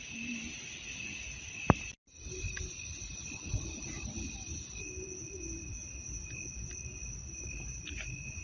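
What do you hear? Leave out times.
Night insects trilling steadily on two high pitches, with a faint low rumble underneath.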